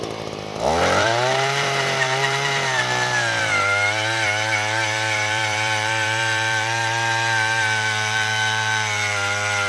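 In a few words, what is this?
post hole auger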